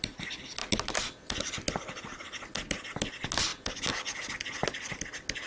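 Stylus writing on a tablet: irregular sharp taps, a few a second, with light scratching as words are handwritten.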